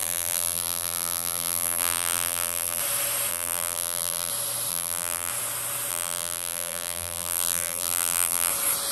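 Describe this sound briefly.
Electric fogger's motor running steadily with a high, hissing whine as it puts out disinfecting mist.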